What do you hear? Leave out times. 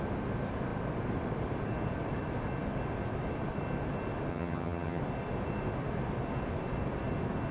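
Approaching diesel-electric freight locomotives, led by a CSX GE ET44AH Tier 4 GEVO, running with a steady low rumble and hiss.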